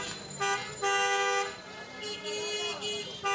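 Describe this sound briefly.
Vehicle horns honking repeatedly in busy street traffic: short toots.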